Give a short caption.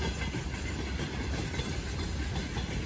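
Two-section 2TE10MK diesel freight locomotive.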